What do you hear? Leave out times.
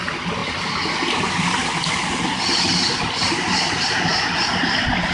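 Rushing river water.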